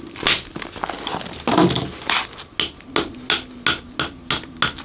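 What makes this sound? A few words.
flint knapping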